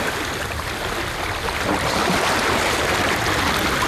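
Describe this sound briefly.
Water rushing and splashing along a sailboat's hull under sail.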